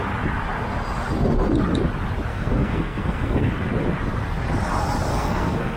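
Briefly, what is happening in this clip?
Wind rumbling and buffeting on the microphone of a moving bicycle camera, with cars passing one at a time on the adjacent road, each a swelling tyre hiss that rises and fades. A few brief low thuds from wind gusts on the microphone.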